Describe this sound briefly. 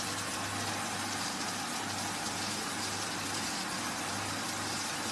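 Small animal-feed processing line running: the electric-motor-driven feed mixer, screw conveyor and pellet mill give a steady low hum under a constant rushing machine noise.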